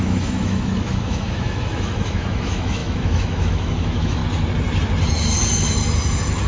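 Class 220 Voyager diesel multiple unit running through the platform, its underfloor diesel engines making a steady low rumble with a few light clicks from the track. A high-pitched squeal from the wheels starts about four and a half seconds in.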